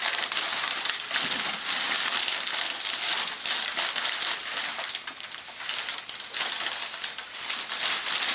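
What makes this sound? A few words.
packing paper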